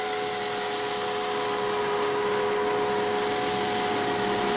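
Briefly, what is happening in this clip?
A brief burst of TV static.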